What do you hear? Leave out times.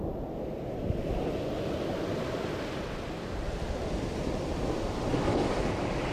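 Small waves breaking and washing up a sandy beach, the surf swelling and hissing as the foam runs in, with wind buffeting the microphone.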